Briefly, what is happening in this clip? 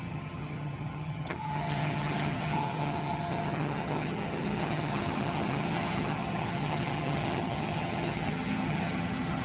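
MTR M-Train standing at a station platform with its doors open.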